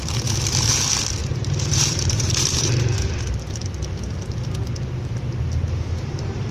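Plastic packaging crinkling as a hand handles bagged squishy toys, in a few short spells during the first half, over a steady low hum.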